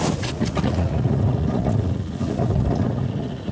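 Rumbling noise from wind buffeting the microphone and handling of a moving camera, with scattered knocks over a steady low hum.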